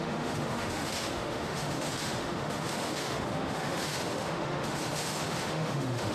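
Clear plastic stretch wrap crinkling in short crackles, about once a second, as it is pulled off a stainless steel soft-serve ice cream machine, over a steady background hiss.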